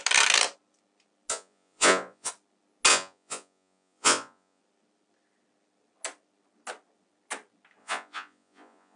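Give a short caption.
Small magnetic balls clicking and snapping together as they are placed, with separate sharp clicks and quick runs of clicks, and short rattling, sliding passages as rows of balls are laid down and pushed into place.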